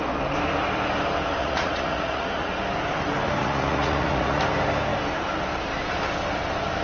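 Iveco Urbanway 12M city bus engine and drivetrain running as the bus drives, heard from inside the passenger cabin. The engine pulls harder for a second or two around the middle, with a couple of light clicks from the cabin.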